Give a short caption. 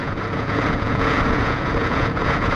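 Motorcycle engine running steadily at highway cruising speed, mixed with wind noise on the microphone.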